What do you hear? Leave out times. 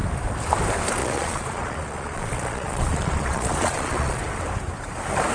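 Small sea waves breaking and washing up a beach.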